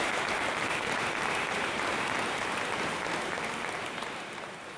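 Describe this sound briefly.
A large crowd applauding: audience and performers clapping together.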